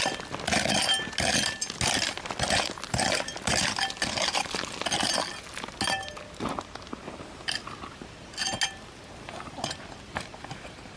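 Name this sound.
tool on rock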